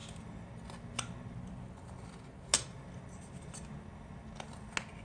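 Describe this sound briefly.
Small carving knife slicing into a hand-held block of wood.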